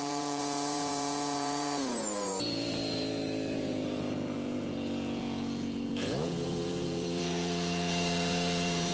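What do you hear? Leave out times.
Engine of a Miller Bobcat 250 NT engine-drive welder/generator running steadily at speed while carrying welding and grinder load.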